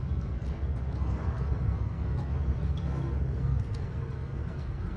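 Chopsticks clicking lightly against porcelain rice bowls while eating, a few scattered small clicks over a steady low rumble.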